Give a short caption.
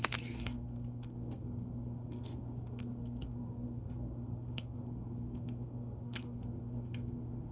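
Strip of plastic zip bags filled with square diamond-painting drills crinkling as it is pulled along.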